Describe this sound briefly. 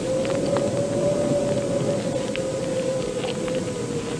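Sustained eerie drone of a science-fiction soundtrack.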